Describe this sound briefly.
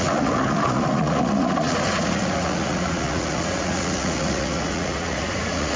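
Kobelco SK200 hydraulic excavator running steadily as it works its boom and bucket in the river, its diesel engine and hydraulics giving a constant, even drone.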